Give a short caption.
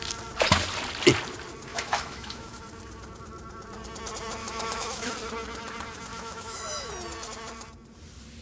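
Buzzing of flies, a steady drone that holds through.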